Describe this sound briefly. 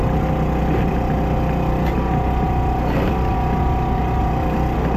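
Small gas engine of a hydraulic log splitter running steadily while logs are split.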